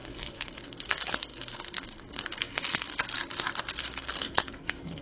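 Foil candy wrapper being unwrapped from a chocolate truffle, crinkling and crackling in quick fine bursts that die away about five seconds in.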